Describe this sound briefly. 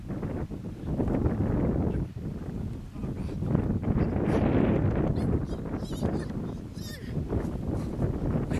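Wind buffeting the microphone in uneven rumbling gusts, with footsteps and rustling through dry cut brush and debris.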